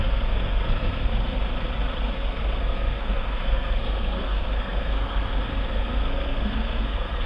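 Car idling in stopped traffic: a steady low engine drone with cabin hum, heard inside the car through a dashcam microphone.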